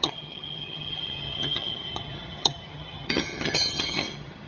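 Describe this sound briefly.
A few knocks and clicks.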